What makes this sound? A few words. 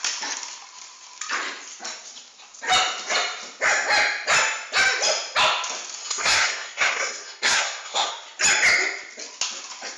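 dog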